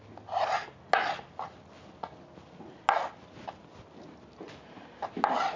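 Kitchen knife slicing raw beef steak on a wooden cutting board: a handful of short, irregular scraping strokes as the blade draws through the meat onto the board.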